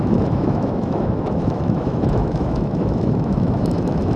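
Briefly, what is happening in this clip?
Steady, loud wind rush buffeting the microphone of a bicycle-mounted action camera at about 40 km/h, mixed with the bike's tyre and road noise.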